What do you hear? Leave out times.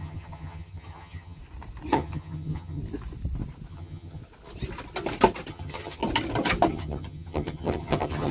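Domestic pigs grunting, low and repeated.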